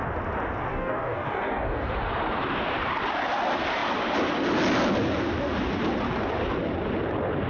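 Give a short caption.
Eurofighter Typhoon's twin EJ200 turbofan engines as the jet makes a display pass.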